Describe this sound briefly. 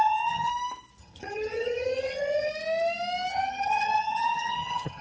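Fire alarm voice evacuation system on a Notifier NFS2-3030 panel with DVC, sounding the whoop evacuation tone through wall speaker strobes.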